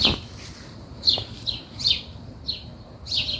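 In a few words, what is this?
bird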